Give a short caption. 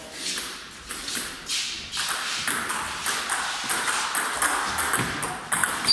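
Table tennis ball being struck back and forth with bats and bouncing on the table in rallies, a quick run of sharp clicks.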